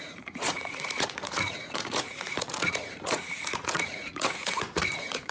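Hand pump for a vacuum storage bag working on the bag's valve, drawing the air out: a dense, irregular run of sharp plastic clicks with rustling of the bag.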